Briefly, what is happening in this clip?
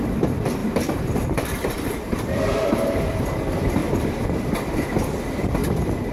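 Vintage steam-hauled passenger train running, heard from a carriage: a steady rolling rumble of wheels on the rails with clickety-clack over the joints.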